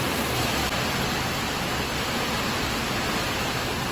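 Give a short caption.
Heavy rain falling steadily, an even wash of drops.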